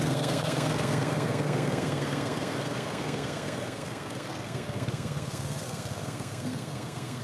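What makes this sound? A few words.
vehicle engine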